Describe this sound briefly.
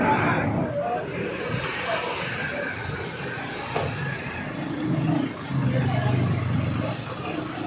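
Street ambience of road traffic and scattered voices.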